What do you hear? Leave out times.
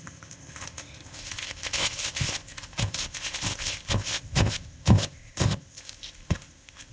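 A spray-paint can being handled and used: its mixing ball rattling in clacks as it is shaken, and short hissing bursts of spray paint.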